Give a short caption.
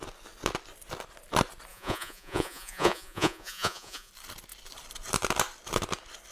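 White crushed ice being bitten and chewed, close-miked: a continuous run of rapid, dense crunches.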